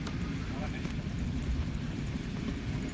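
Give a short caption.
Steady low rumble inside the cabin of an Airbus A380 rolling along the ground after landing: engine and wheel noise heard from a window seat, with a faint steady hum.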